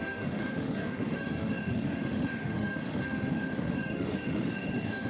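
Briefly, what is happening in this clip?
Freight train cars (covered hoppers and tank cars) rolling past a grade crossing: a steady rumble of steel wheels on rail.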